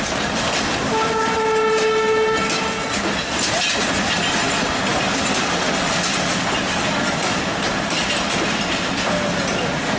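Passenger train running on the rails, its wheels rumbling and clacking over rail joints. A train horn sounds once, a single steady blast of about a second and a half, near the start.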